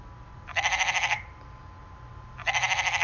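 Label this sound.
goat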